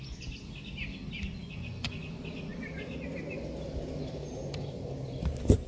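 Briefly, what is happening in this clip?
Birds chirping and trilling in repeated short phrases.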